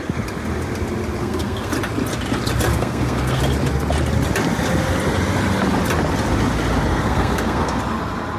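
A road vehicle driving over the level crossing: its engine and tyre noise builds to a peak about five and a half seconds in and then fades, with a few sharp clicks along the way.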